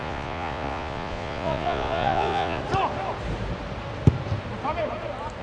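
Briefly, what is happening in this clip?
Football players shouting and calling to each other on the pitch in short bursts, with a few sharp thuds of the ball being kicked.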